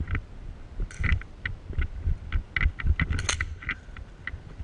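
Airsoft exchange of fire: a string of irregular, sharp clicks and snaps from gas pistol shots and BBs striking hard surfaces, the loudest about three and a half seconds in. Low thumps of movement run underneath.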